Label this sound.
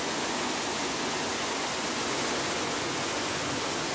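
water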